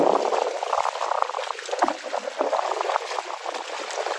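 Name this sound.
water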